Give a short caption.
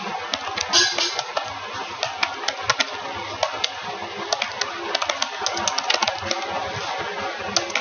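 Computer keyboard being typed on: irregular keystrokes, some in quick runs, with short pauses between.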